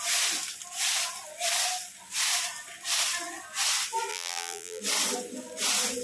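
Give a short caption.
Soft grass broom sweeping concrete paving strewn with dry leaves and grit.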